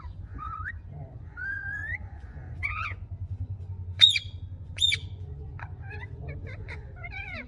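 Indian ringneck parrots calling: a few whistled, sliding notes, then two loud, sharp screeches about a second apart near the middle, then a run of short chattering calls. A steady low hum runs underneath.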